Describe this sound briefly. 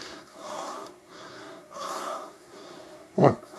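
Rustling and light clicking as a new tablet and its plastic packaging are handled. A few soft breathy exhales follow.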